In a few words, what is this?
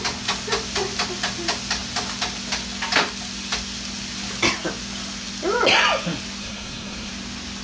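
wooden spoon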